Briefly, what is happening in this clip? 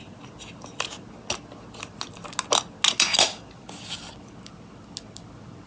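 Small plastic clicks and taps from an EarFun Air Pro 2 earbud charging case being handled: scattered light ticks.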